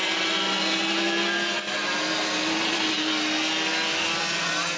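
Several racing go-kart engines running hard out on the track, a steady buzzing whose pitch drifts up and down a little as the karts accelerate and ease off.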